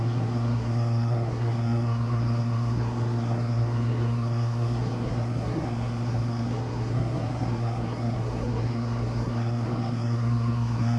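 Propeller engine of a WWII fighter plane running steadily: a low, even hum.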